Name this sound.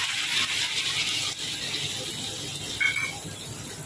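water pouring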